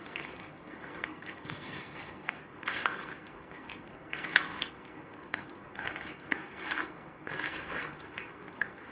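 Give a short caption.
Chicken pieces being mixed by hand in a thick, wet marinade with cornflour: irregular squelching and sticky clicking over a faint steady hum.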